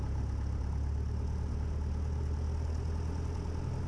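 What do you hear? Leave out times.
Aviat Husky's freshly overhauled aircraft engine and propeller running at idle just after starting.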